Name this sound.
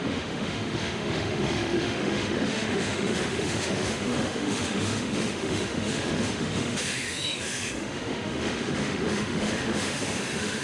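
freight train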